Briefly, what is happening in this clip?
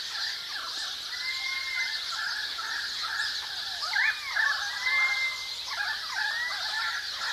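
Currawongs and sparrows calling, many quick overlapping chirps rising and falling without a break.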